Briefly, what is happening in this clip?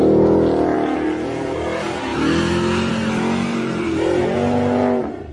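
Car engine revved hard again and again during a tyre burnout, its pitch rising and falling over the hiss of spinning tyres.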